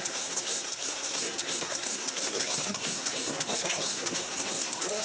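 Antique stationary engine running at a slow idle, with a string of sharp ticks over a crowd's chatter.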